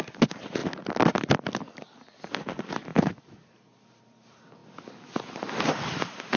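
Two pet dogs play-fighting: a short wavering whine at the start, then scuffling knocks and clicks, with a quiet stretch about three and a half seconds in.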